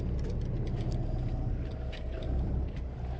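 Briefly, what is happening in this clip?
Sportfishing boat's engine running, a steady low drone.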